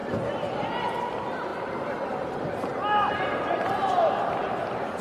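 Arena background of indistinct voices and crowd murmur around a taekwondo bout. A few short, high squeaks come about two and a half to three and a half seconds in.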